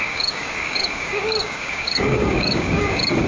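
Night chorus of crickets: a steady shrill trill with a sharper chirp repeating just under twice a second. A low rustling noise joins about two seconds in.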